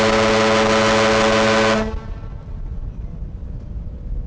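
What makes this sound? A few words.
ship whistle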